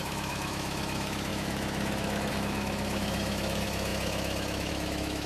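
Toyota pickup engine running at a steady idle.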